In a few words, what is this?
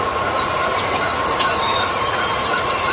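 wild turkey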